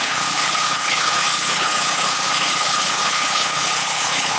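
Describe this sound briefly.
7000-watt liquid-propane generator running steadily inside a homemade sound-dampening box, pretty loud at close range, with an even engine drone and a thin high whine over it.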